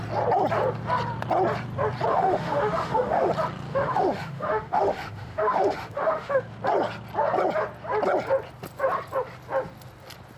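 Large black dog barking repeatedly and excitedly in bite-work training, driving at a handler's bite sleeve. The barks come one to two a second and taper off near the end.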